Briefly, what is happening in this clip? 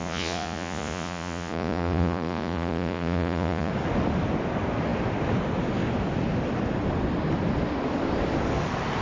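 Whitewater rapids rushing: a loud, steady wash of churning water heard close from a kayak, with buffeting on the camera microphone.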